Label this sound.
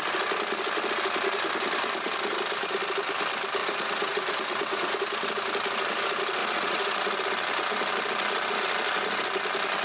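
outboard motor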